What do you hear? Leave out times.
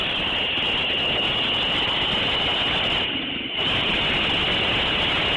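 Dodge pickup truck's engine working hard as the truck drives through mud, heard harsh and distorted through a cellphone microphone.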